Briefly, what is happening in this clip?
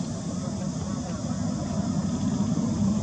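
Steady outdoor background noise with a low rumble and indistinct voices.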